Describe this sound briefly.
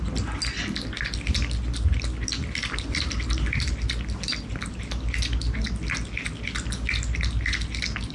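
A cat eating from a ceramic bowl: a dense, irregular run of small clicking and smacking chewing and licking sounds, with a steady low hum underneath.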